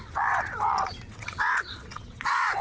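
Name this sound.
crow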